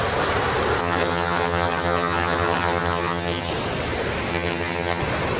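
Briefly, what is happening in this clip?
Shallow river rushing steadily over rocks and gravel.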